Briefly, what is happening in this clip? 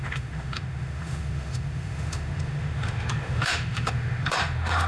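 Chainsaw's plastic housing parts being handled and fitted back on: scattered sharp clicks and taps, some in quick clusters, over a steady low hum.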